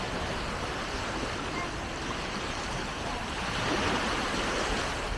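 Steady outdoor background noise, with faint voices of passers-by surfacing now and then.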